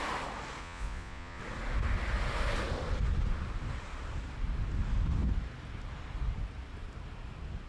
Birds vs. morning traffic
Spring is coming! Going to the tram every morning I noticed that a) it is already becoming bright at 7:30 b) that the birds are singing in the morning and evening. In the morning though, they have to try hard to predominate the noise of traffic.